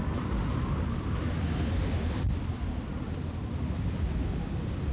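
Road traffic noise from cars passing on a city street: a steady low rumble, with a sharp click about halfway through.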